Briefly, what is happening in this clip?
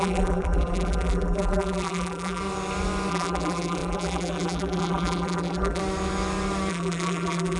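DJI Mavic 3 quadcopter, loaded with extra cameras, hovering close by: a steady propeller whine of several tones that waver in pitch as the motors adjust.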